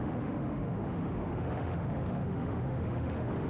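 Jet aircraft engine noise: a loud, steady, deep rush with no break.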